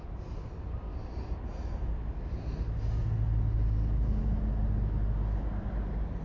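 A passing engine: a low, steady hum that grows louder to its peak about three and a half seconds in and then eases off.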